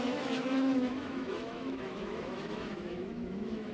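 A field of midget race cars' four-cylinder engines running hard on a dirt oval, their notes rising and falling as the cars pass and lift for the turns. They are loudest in the first second, then settle a little lower.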